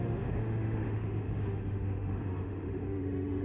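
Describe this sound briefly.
1999 Suzuki GSX-R750's inline-four engine running at road speed, heard through a steady rush of riding wind.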